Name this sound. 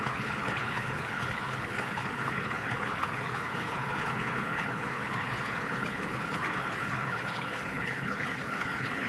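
model train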